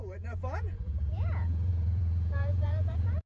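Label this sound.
UTV engine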